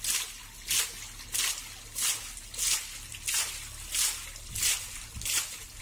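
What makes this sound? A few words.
water splash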